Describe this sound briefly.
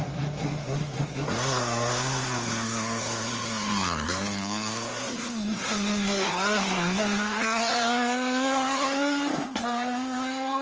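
Renault Clio S1600 rally cars driven hard through a hairpin one after another: each engine revs high, drops sharply on braking and downshifts, and climbs again through the gears on the way out, about three passes in all.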